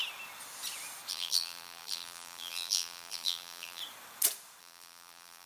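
A Mathews Halon compound bow is shot once, about four and a half seconds in: a single short, quiet snap as the string releases the arrow. Birds chirp throughout.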